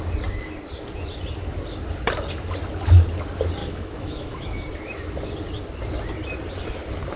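Outdoor lakeside ambience: a steady low wind rumble on the microphone with small birds chirping, and one dull thump about three seconds in.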